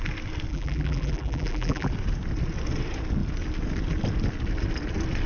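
Wind buffeting an action camera's microphone while a mountain bike rolls fast down a dirt trail, with steady tyre rumble and scattered short knocks and rattles from the bike over rough ground.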